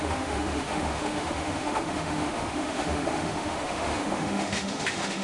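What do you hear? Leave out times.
Predom Polar Westa-85 washing machine pumping out: the drain pump hums and waste water gushes from the drain hose into a tub.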